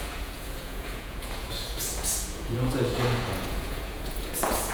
Fongshan, Kaohsiung - Artists and workers
鳳山區 (Fongshan), 高雄市 (Kaohsiung City), 中華民國, 18 May, 15:26